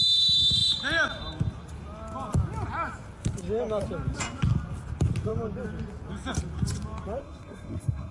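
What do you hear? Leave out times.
Footballs being kicked during a shooting drill: sharp, irregular thuds of boot on ball, with shouting voices across the pitch.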